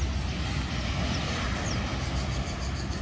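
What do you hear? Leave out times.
Outdoor ambience: a steady low rumble with a few faint high chirps over it.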